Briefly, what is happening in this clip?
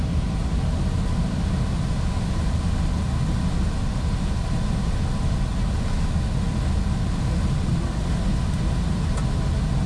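Airliner rolling along the runway after landing, heard from inside the cockpit: a steady low rumble of the wheels and engines, with a faint thin steady whine above it.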